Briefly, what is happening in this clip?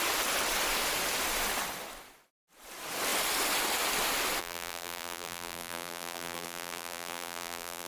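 Small waves breaking and washing up a sandy beach.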